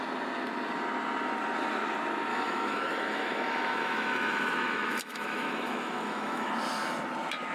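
Motorboat's outboard engine running steadily at speed, with a sharp click and brief dip about five seconds in.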